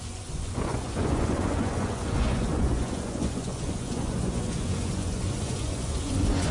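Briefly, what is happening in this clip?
Thunderstorm.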